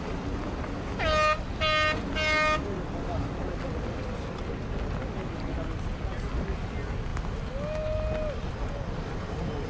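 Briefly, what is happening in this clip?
Wind and water rushing past TP52 racing yachts as they sail through choppy seas.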